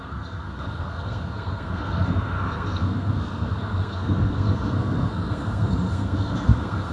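Distant thunder rolling in a low, continuous rumble that grows louder over the last few seconds.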